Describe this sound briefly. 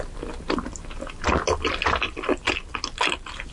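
A person chewing and crunching food close to the microphone: a dense, uneven run of wet clicks and crackles.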